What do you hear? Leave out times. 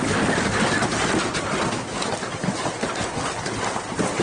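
A large dog running on a homemade wooden carpet mill: a rapid, continuous clatter of paws pounding the carpet belt and the wooden frame and rollers rattling.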